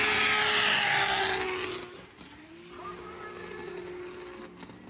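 Drift car sliding past at full throttle, engine revving high with tyres squealing, loud for about two seconds. Then it fades away, and its engine note climbs again more distantly about three seconds in.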